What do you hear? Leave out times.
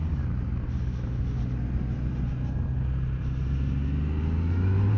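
Kawasaki Z900's inline-four engine running while riding, heard from the rider's seat.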